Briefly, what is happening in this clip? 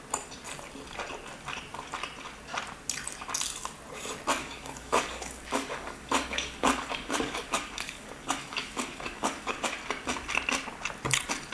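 Chewing and biting of a mouthful of spicy stir-fried gopchang (beef intestine) with vegetables: a steady run of small mouth clicks and smacks.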